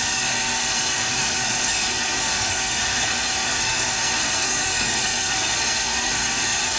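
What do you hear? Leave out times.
Ganesh Cyclone 32CS CNC turning center running without cutting: a steady hum and hiss with several steady tones.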